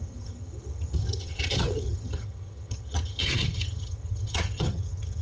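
A few sharp knocks and cracks, the loudest about three and a half seconds in, over a quiet background.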